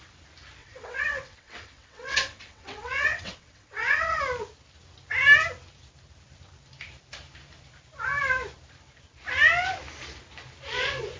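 A cat meowing repeatedly, about eight drawn-out meows that each rise and then fall in pitch, with a short pause near the middle.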